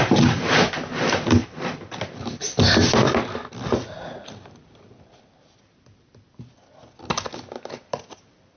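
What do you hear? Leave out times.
A glitter-filled squishy stress ball squeezed and rubbed right at the microphone.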